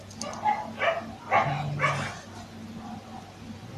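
A dog barking faintly: four or five short barks in the first half, then it stops.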